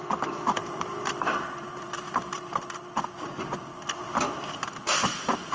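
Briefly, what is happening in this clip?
Stacks of thin, nested plastic parts clicking and clattering irregularly as gloved hands handle and shift them, over a steady low hum for much of the time.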